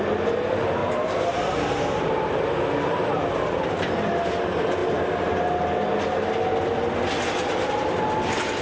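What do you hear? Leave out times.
Allison B500R automatic transmission whining inside a New Flyer D60HF articulated bus, over its Detroit Diesel Series 50 diesel engine running under way.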